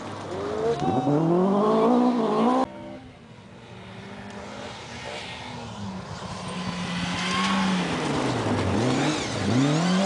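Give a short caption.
Rally car engines at full throttle on a gravel stage, in several short clips. The revs climb and drop sharply again and again at each gear change. In the first clip a Ford Escort rally car charges through a water splash.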